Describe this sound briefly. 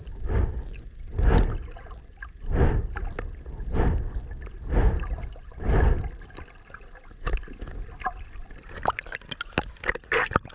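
Ocean water heard through a camera that is mostly submerged while swimming.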